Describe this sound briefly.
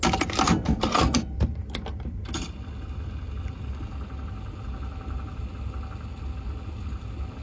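Sony TC-W550 dual cassette deck being worked by hand.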